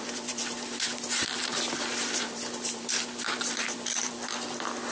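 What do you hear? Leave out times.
Waxed thread being drawn through the stitch holes of a small veg-tan leather piece during hand stitching with two needles: faint scattered clicks and short rasps of thread, needle and fingers, over a steady low hum.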